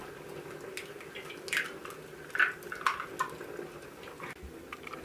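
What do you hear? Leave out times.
Cake batter being mixed by hand in a glazed earthenware bowl.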